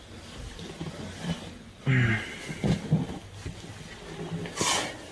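Mostly near silence with faint handling noises. About two seconds in, a man gives a short grunt as he bends and lifts, and near the end there is a brief breath.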